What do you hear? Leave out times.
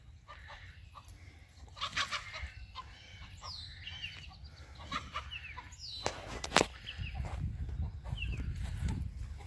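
Chickens clucking in scattered bursts as a puppy runs among them.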